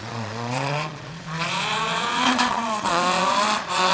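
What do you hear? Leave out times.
Race car engine at full throttle on the circuit.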